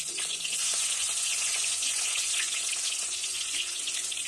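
Chopped green chillies and cumin seeds sizzling in hot oil in a kadhai: a steady sizzle with many small crackles.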